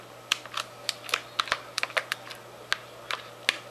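A spatula clicking and scraping against a glass mixing bowl as cheesecake batter is poured out: a quick, irregular run of small sharp clicks over a faint steady hum.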